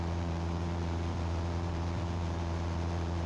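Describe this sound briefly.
Cessna 172's piston engine and propeller droning steadily in flight, heard from under the wing with a constant rush of airflow.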